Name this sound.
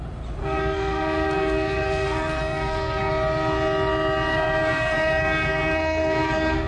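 train horn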